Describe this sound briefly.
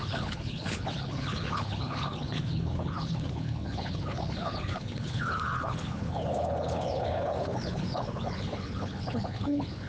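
Chickens clucking on and off.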